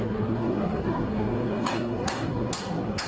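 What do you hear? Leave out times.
Sharp metal-on-metal strikes as steel trawl gear (shackles, hooks, wire rope) is worked on deck.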